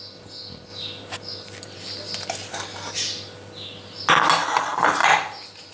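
Ceramic plates clinking and knocking against each other and the stone countertop as they are shifted, with a loud cluster of clatter about four seconds in. Faint high chirping runs in the background.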